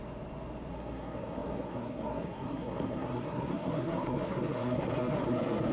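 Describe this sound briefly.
Steady hum of a fan motor with a constant tone, growing gradually louder.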